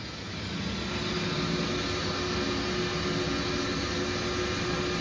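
Hollymatic 180-A mixer grinder running, its 10 hp electric motor and drive giving a steady mechanical hum with a held mid-pitched tone, growing a little louder about half a second in.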